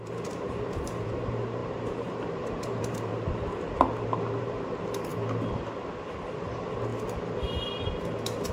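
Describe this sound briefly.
Small knife clicking and scraping as spiny gourds are trimmed by hand, with a few sharp taps and cut pieces dropping into a bowl of water, over a steady background hum.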